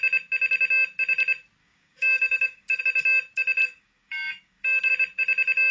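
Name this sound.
Morse code tone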